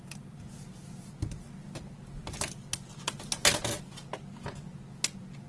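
Hands handling small cardstock squares and a plastic glue bottle on a tabletop, making a scatter of small clicks and taps. The clicks bunch together in the middle, loudest about three and a half seconds in, over a steady low hum.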